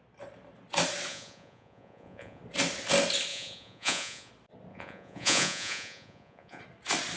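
Cordless impact wrench running in several short bursts, one every second or so, as it backs out the liquid chamber bolts.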